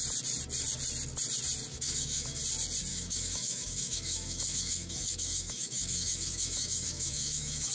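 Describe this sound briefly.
Sterling silver bezel rubbed back and forth on wet/dry sandpaper to sand its edges.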